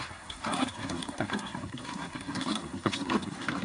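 Hand-pulled wooden wagon loaded with plastic water buckets rattling and clunking as it rolls over rough ground, with irregular knocks.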